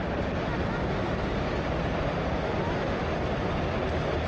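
Steady hubbub of many indistinct voices in a large exhibition hall.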